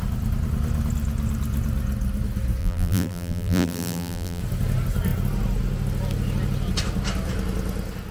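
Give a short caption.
A car engine running steadily at idle close by, a loud low rumble.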